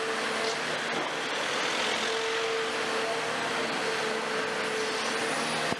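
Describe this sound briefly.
Cat 336F long-front demolition excavator running under hydraulic load.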